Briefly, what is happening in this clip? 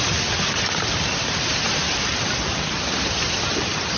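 Ice shove: broken river ice being pushed up onto the bank, the ice shards grinding and crumbling in a steady crackling hiss.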